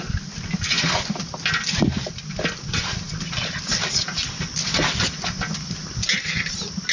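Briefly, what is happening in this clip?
Cabbage being sliced against a floor-mounted curved blade (a chulesi), giving a run of irregular crisp snaps and crunches. A steady high insect drone sounds throughout.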